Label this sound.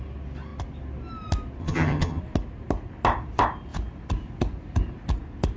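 mortar and pestle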